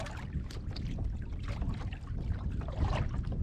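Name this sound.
kayak on water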